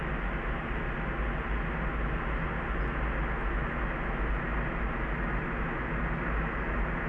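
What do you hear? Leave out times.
Steady layered sleep noise: soft pink-type noise, heaviest in the deep bass and dark-toned, with no highs above about 4 kHz and no change throughout.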